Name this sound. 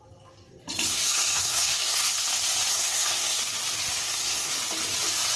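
frying vegetables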